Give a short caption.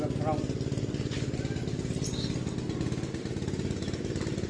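A small engine running steadily at an even speed.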